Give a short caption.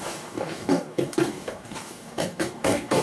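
A long cardboard box being shaken and slapped by hand to free something stuck inside it: a string of irregular knocks and thuds.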